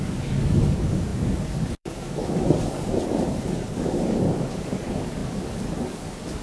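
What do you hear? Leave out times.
Thunder rumbling in long, low, rolling swells that rise and fall.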